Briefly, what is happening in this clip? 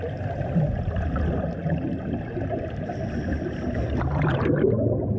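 Muffled underwater rumble and gurgling of scuba divers' exhaled regulator bubbles, heard through the camera underwater.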